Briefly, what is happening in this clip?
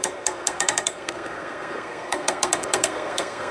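Channel selector knob of a Kenwood TR-7500 2 m FM transceiver being turned, its rotary switch clicking through the detents in quick runs of clicks.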